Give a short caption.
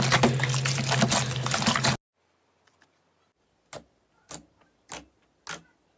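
Slime being handled in three parts.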